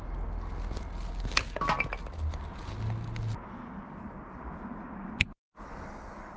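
Firewood being split into kindling on a log chopping block: two sharp cracks close together, about one and a half to two seconds in, with a light clink. A single sharp click follows a little after five seconds in.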